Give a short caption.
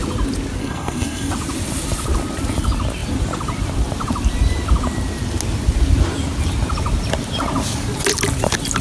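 Domestic fowl clucking faintly in the background in short, repeated calls.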